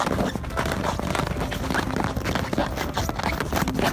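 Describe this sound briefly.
Footsteps of people and horses crunching on packed snow, a dense, irregular run of crackles.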